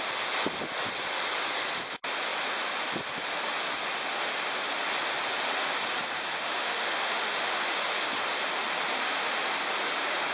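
Waterfall pouring into a narrow rock gorge, close by: a steady rushing hiss of falling water, broken off for an instant about two seconds in.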